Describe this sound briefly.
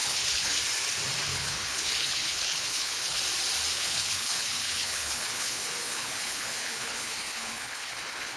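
N-gauge model trains running on the layout's track, a steady rolling hiss of small wheels and motors.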